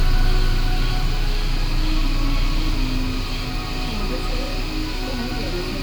Vintage shop, Cicadas sound, r, Traffic sound, Tourists chatting under the tree, Binaural recordings, Sony PCM D100+ Soundman OKM II
Emei Township, Hsinchu County, Taiwan